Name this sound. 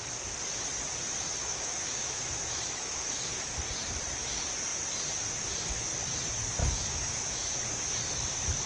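cicada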